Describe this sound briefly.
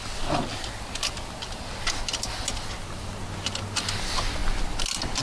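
Wrench loosening an X-chock tire stabilizer between a travel trailer's tandem wheels: scattered metal clicks and clinks.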